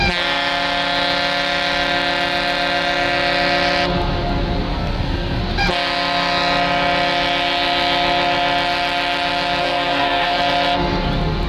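Ship's whistle of the cruise ship Emerald (SS The Emerald) sounding long, steady, deep chord blasts, with a short break about five and a half seconds in. It stops about ten and a half seconds in, leaving a low rumble.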